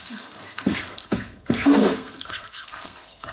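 People eating: scattered wet mouth clicks and chewing smacks, with one louder, breathy burst about one and a half seconds in.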